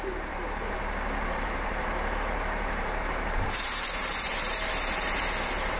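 Electric train with a steady low rumble that builds, then a sudden loud hiss of air brakes about three seconds in that slowly eases off.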